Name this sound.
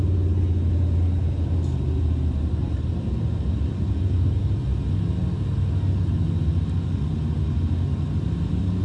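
race car engine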